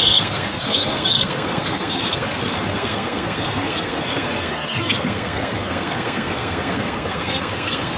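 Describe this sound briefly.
Birds chirping and calling over a steady background hiss.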